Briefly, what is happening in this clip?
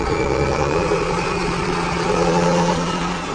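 Radio-controlled toy dump truck driving slowly, its motor and drive gears whining and shifting up and down in pitch as it moves.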